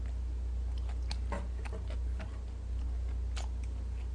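Scattered soft clicks, a dozen or so at uneven intervals, over a steady low hum in a small room.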